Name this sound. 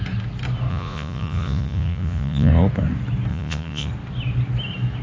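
handling clicks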